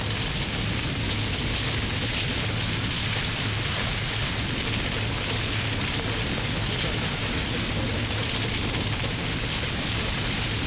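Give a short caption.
Steady rush of wind on the microphone and water hissing past the hulls of a Nacra 20 racing catamaran sailing fast downwind under spinnaker.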